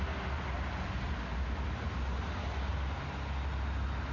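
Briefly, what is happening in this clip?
Steady road traffic noise.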